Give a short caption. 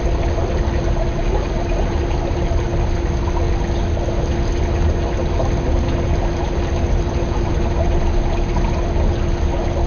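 Water trickling and pouring steadily without a break, over a steady low hum.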